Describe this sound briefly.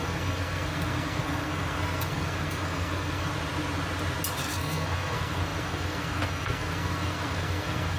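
Steady low hum under a pot on the hob, with a few light clinks as a glass lid is set on the stainless steel pot.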